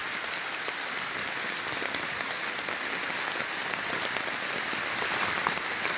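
Steady rain falling, a dense even hiss of many small drop hits close by.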